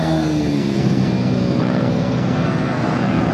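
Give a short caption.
Several small racing motorcycles, a Moriwaki 250 MD among them, running on track: overlapping engine notes rise and fall as the bikes accelerate, shift and brake through the corners.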